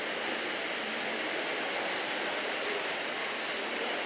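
Steady, faint background hiss with no distinct sound events.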